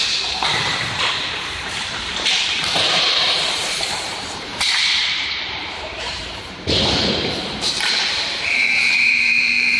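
Ice hockey play in a rink: sharp cracks and thuds of sticks, puck and boards, each ringing on in the rink's echo, over the hiss of skates. Near the end a steady high-pitched tone holds for about three seconds.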